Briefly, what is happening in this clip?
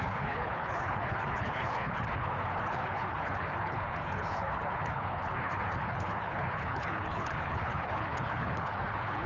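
Indistinct voices of spectators and players across an outdoor soccer field, with no clear words, over a steady background hiss.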